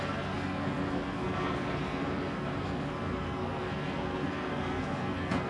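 Diesel engine of a Cat 330DL excavator running steadily under load as it dumps a bucket into a dump truck, with a single sharp clank near the end.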